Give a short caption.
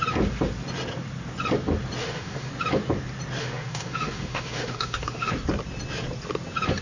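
Scattered clicks and light knocks over a steady low hum, with a few short squeaks, as the brake pedal is pumped while bleeding the brakes.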